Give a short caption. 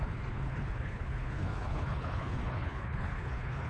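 Riding a road bike on a paved road with traffic: steady wind rumble on a GoPro Hero 8 action camera's microphone, with tyre and road noise.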